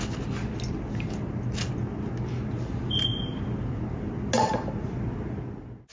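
Light clicks and handling of a metal mesh strainer lifted off a glass bowl of broth, over a steady low hum. A short high beep comes about three seconds in, and a single sharper clink about a second and a half later.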